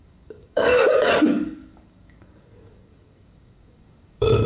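A woman burping loudly twice: one long burp about half a second in, and another near the end.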